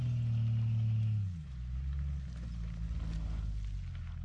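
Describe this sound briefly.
Vehicle engine held at high revs under load during a mud recovery.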